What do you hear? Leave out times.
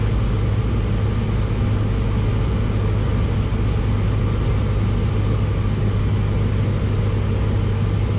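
Cessna light aircraft's piston engine and propeller droning steadily, heard inside the cabin.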